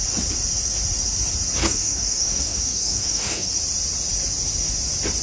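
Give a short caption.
Steady high-pitched chorus of insects, likely crickets, with a few faint light knocks over it.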